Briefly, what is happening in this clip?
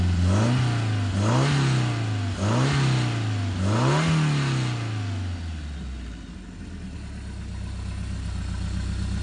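Freshly rebuilt Mercruiser 170 3.7-litre inline-four marine engine running through a makeshift wooden muffler box. It idles steadily.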